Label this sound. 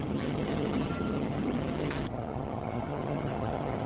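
train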